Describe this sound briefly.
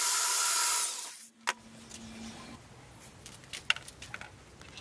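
Electric drill with a large twist bit drilling through a steel bar, a steady motor whine in several stretches broken by abrupt cuts.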